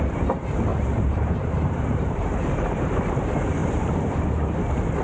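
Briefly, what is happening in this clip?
Adventure motorcycle riding an off-road track, with a steady rumble of engine and ground noise.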